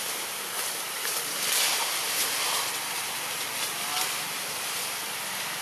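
Steady outdoor background hiss with a few light clicks and crackles, one sharper about one and a half seconds in.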